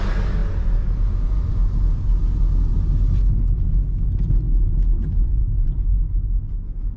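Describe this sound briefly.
Inside the cabin of a BMW 218i Active Tourer rolling over cobblestones and tram tracks: a dense, steady low rumble from the tyres and suspension, with scattered small knocks from the bumps.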